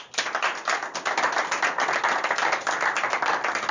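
Audience applauding: many hands clapping together, starting suddenly and then keeping up a dense, even clatter.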